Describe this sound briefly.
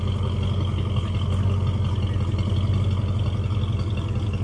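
Ford Fairlane's engine idling through its dual exhaust, a steady low rumble.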